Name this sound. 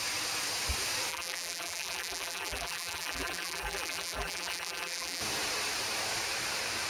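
hiss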